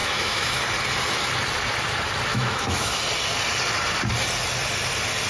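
Spinach and bratwurst being stirred in a stainless steel pot with a silicone spatula: three short knocks of the spatula against the pot, two close together about two and a half seconds in and one a second and a half later, over a steady hiss.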